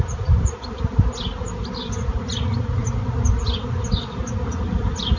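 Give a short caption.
A swarm of honeybees buzzing in a steady hum as they fly around the cluster settling on a cherry branch. Many short, falling high chirps sound over the hum.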